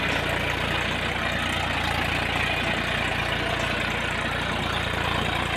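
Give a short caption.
Massey Ferguson 241 DI tractor's three-cylinder diesel engine running steadily under load as it pulls a rear-mounted plough through the soil.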